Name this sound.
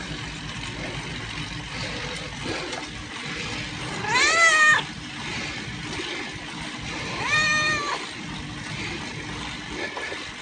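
cat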